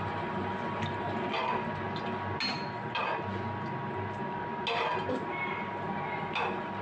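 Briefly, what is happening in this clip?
A metal ladle stirs and scoops soup in a steel kadai. It scrapes along the pan and clinks sharply several times against the pan and a glass bowl, over a faint steady hum.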